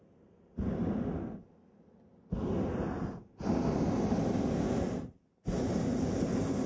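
Hot air balloon propane burner fired in four blasts of steady roaring noise, each about one to two seconds long, the last two the longest, heating the air in the envelope.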